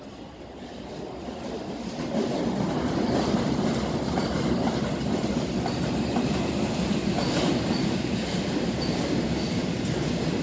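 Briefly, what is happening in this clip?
Electric commuter train running along the platform with a heavy wheel-on-rail rumble and a few sharp clacks.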